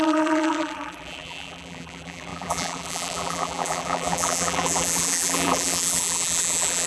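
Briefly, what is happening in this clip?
MEMU electric passenger train passing close by, its wheels rushing and clattering over the rails.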